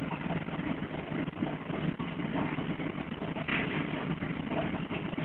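Aquarium aeration running: a steady motor hum under a continuous bubbling hiss, with a few faint ticks.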